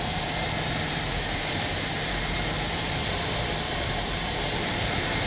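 An L-39 Albatros's turbofan engine idling while taxiing, heard inside the cockpit as a steady rush with a high, thin whine.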